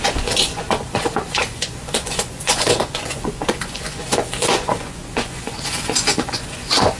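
Light handling noise: irregular soft rustles, taps and clicks, with a sharper click about four and a half seconds in and another a couple of seconds later.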